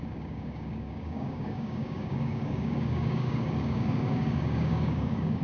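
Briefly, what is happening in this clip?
Cummins ISL9 inline-six diesel of a NABI 40-SFW transit bus idling steadily, heard from on board.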